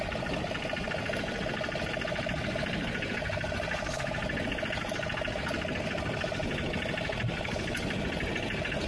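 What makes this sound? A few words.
boat engine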